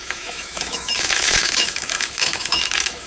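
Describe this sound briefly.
Fresh curry leaves crackling and sizzling in hot coconut oil in a steel pan, with a metal spatula stirring and scraping the pan.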